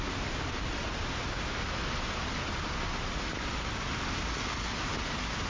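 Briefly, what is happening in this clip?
Steady rain falling on wet pavement, mixed with city traffic hissing past on the wet road under a low rumble of engines.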